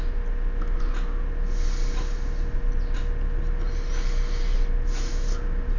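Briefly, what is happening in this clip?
Background noise of the voice-over recording: a steady low rumble and a faint steady hum.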